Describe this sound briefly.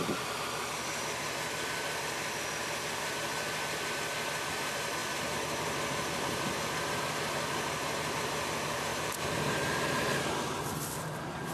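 Ford E-350 van's diesel engine running steadily, heard close up from the engine bay, on a cold start after the van has sat for 14 months.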